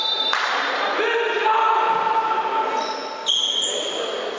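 Basketball sneakers squeaking on a hardwood court, in several sharp, held squeals, with a ball bouncing, in the echo of a large sports hall.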